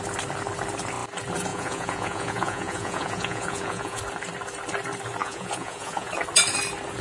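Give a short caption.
Coconut-cream chicken curry bubbling in a pan while a wooden spatula stirs it, scraping and knocking against the pan.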